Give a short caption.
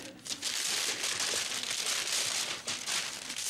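Gift-wrapping paper being torn and crumpled as a flat present is unwrapped.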